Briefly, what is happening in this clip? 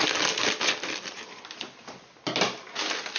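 Clear polythene parts bag crinkling and rustling in irregular bursts as a grey plastic model-kit sprue is pulled out and handled.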